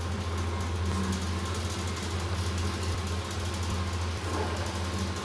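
Steady low mechanical hum with a hiss over it, even and unchanging throughout.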